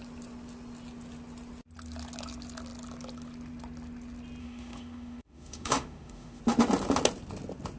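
Water poured from a jug into a bowl of oily spice marinade, over a steady low hum. After a cut, a few loud clatters about five and a half and six and a half seconds in, at the moment potato slices are being handled in a baking pan.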